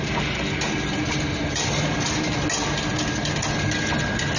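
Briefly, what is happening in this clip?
Chain link fence weaving machine running.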